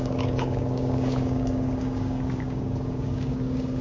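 Light scattered footsteps on pavement over a steady low mechanical hum.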